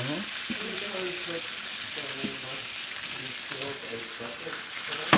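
Sirloin steaks sizzling in butter in a frying pan as they are basted with a spoon, a steady hiss. One sharp knock about five seconds in.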